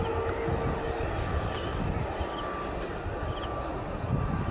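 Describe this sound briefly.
Birds chirping in short repeated calls over a steady high insect drone, with a low rumble underneath.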